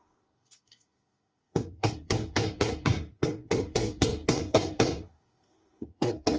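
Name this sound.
hammer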